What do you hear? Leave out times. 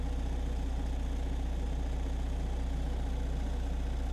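MEP-802A military 5 kW diesel generator set running steadily at its governed 1800 rpm under electrical load from a house.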